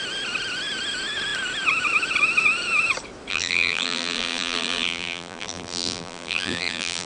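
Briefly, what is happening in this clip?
Electric motor and gears of an Axial radio-controlled truck whining as it drives through snow, the pitch wavering up and down with throttle and load.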